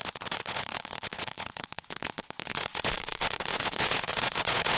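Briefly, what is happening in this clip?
TNT Fireworks 'Fancy Pants' ground fountain spraying sparks, a steady hiss full of rapid crackles.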